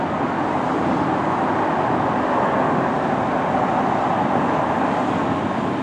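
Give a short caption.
Steady rushing noise of moving vehicles that swells and eases several times.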